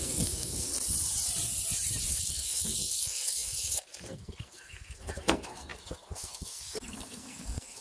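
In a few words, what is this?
hose spray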